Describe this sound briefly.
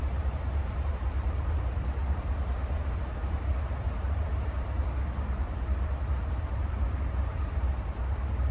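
Steady low engine rumble at idle, even throughout, with a faint steady high-pitched tone over it.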